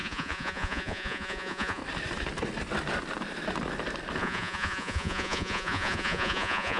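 Mountain bike riding fast down a rocky dirt trail: tyres rolling and crunching over loose stones, with a steady run of rattles and knocks from the bike as it hits rocks.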